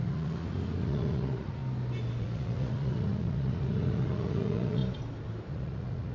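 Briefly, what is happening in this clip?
Tuk-tuk engine heard from on board, running continuously through traffic and revving up in pitch several times as it accelerates, with a noisy background of surrounding traffic.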